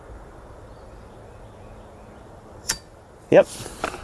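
A single sharp metallic click, about three seconds in, from a KIDD Supergrade 10/22 rifle's trigger dropping the hammer on an empty chamber: the rifle is out of ammunition.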